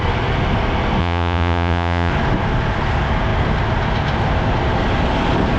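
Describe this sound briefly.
Motorcycle riding through city traffic: a steady low rumble of engine and road noise.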